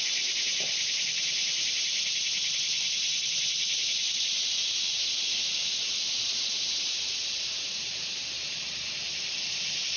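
Daytime woodland insect chorus: a steady, high, fine-grained buzzing drone that swells slightly and eases off again.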